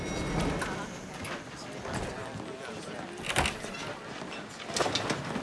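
An elevator chime rings once as the doors open, fading within about a second, followed by low room noise with a couple of soft knocks.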